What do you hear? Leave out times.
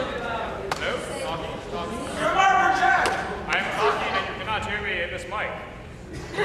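Indistinct voices of an audience calling out and talking in an auditorium, with a few sharp knocks.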